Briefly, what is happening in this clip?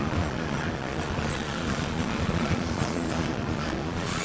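Loaded grain hopper wagons rolling slowly over pointwork, the wheels clacking over the crossings and rail joints.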